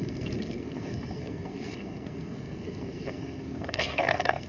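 Steady low rumble of wind and water at the seashore, with a few faint knocks about four seconds in.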